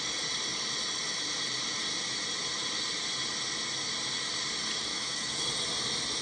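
Bathroom sink tap running into a balloon stretched over its spout, filling it with water: a steady hiss.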